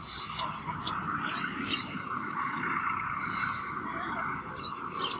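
Birds chirping in short, high notes, several a second, over a faint steady hiss.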